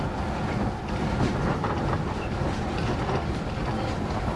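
Astram Line rubber-tyred guideway train running along its concrete guideway, heard from inside the front car: a steady running rumble with occasional light clicks.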